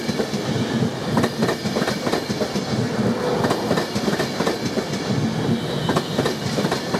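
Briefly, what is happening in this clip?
Class 390 Pendolino electric multiple unit running past close by: a steady rumble of wheels on rails, with clicks and clatter over rail joints and a steady tone held throughout.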